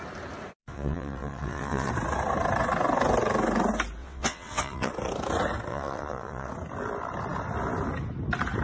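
Skateboard wheels rolling over rough pavement, with several sharp clacks of the board popping and landing. The sound cuts out for a moment about half a second in.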